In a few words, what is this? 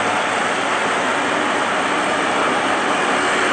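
train, water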